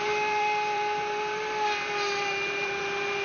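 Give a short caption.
Table-mounted router running at speed with a steady high whine, its bullnose (round-nose) bit cutting a rounded hand-hold slot into a wooden cutting board.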